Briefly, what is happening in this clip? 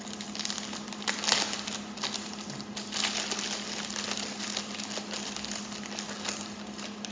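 Plastic bag of small plastic building bricks crinkling and rustling as it is handled and worked open.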